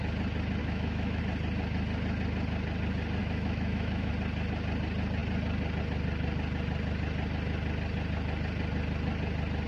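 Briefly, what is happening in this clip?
Engine of a hydraulic pile-pressing rig running steadily at an even idle, a constant low hum.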